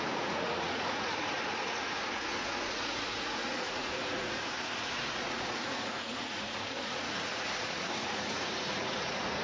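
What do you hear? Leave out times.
Stock cars racing around a paved short oval, several engines running hard together in a steady, continuous din.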